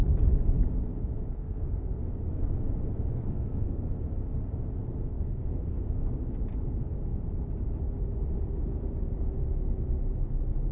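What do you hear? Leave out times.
Steady low driving rumble of a 1979 Lincoln Mark V under way, from inside the cabin: tyre and road noise mixed with the V8 running at cruise.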